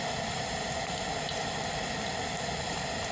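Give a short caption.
Gram-flour pakoras deep-frying in hot oil in a pan.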